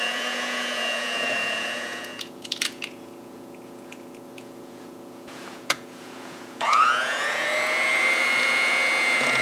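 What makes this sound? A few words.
blender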